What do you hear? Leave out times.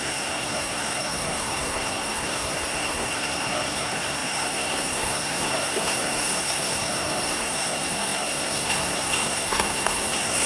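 Airbus A320 standing at the gate with its auxiliary power unit running: a steady whine made of several constant high tones over an even rumble.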